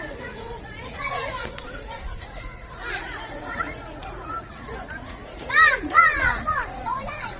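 Young children's voices playing and chattering, with two loud, high-pitched cries from a child about five and a half seconds in.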